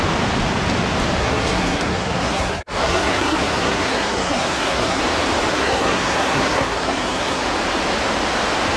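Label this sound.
waterfall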